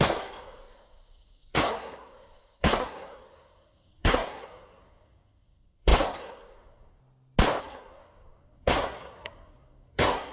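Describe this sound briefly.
Customized Glock 17 Gen 3 9mm pistol fired in a slow, steady string.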